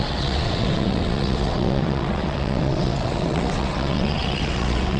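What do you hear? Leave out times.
Onboard go-kart engine running hard, its pitch rising and falling as the kart speeds up and slows through the corners, over steady wind and chassis noise.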